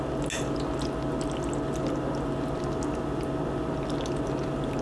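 A fork clicks once against a plate of noodles about half a second in, over a steady faint hum.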